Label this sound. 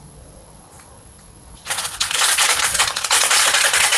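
plastic packet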